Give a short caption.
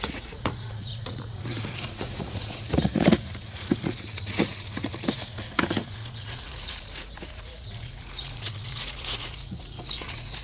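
Clear plastic wrapping crinkling and rustling, with irregular clicks and knocks as a plastic battery sprayer and its charger and cable are handled, over a low steady hum.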